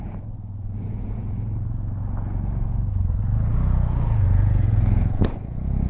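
Royal Enfield Interceptor 650's parallel-twin engine running as the motorcycle rides along, growing steadily louder, with a single sharp click about five seconds in.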